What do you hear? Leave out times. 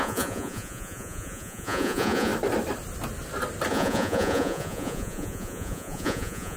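Outdoor ambience with a steady background hiss, a couple of brief bursts of people's voices, and a few scattered sharp clicks or knocks.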